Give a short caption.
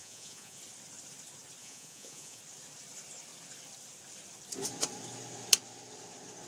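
Hobart commercial dishwasher filling its tank with water, a faint steady hiss.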